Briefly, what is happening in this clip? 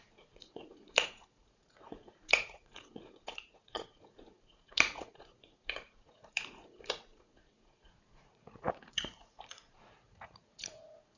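A person biting and chewing pan pizza close to the microphone.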